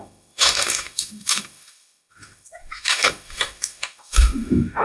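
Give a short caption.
Parchment paper lining a metal loaf tin crinkling as thick banana cake batter is poured in from a glass bowl, a series of sharp crackles and soft plops.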